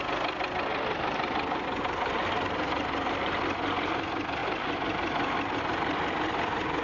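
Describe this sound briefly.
Tractor diesel engine running steadily under load while the front loader bucket pushes and spreads sand along a dirt track.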